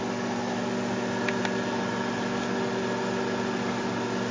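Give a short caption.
Microwave oven running with a steady electrical hum.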